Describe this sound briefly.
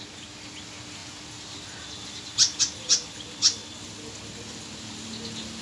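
A small bird pecking at a car's side mirror, attacking its own reflection.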